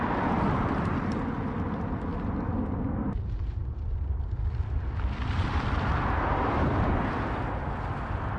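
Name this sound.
passing car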